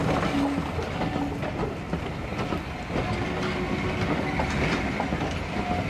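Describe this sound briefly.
Black Five steam locomotive passing at speed.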